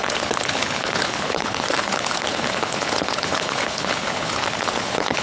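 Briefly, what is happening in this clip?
Rain falling steadily, with heavy drops tapping irregularly on an open umbrella.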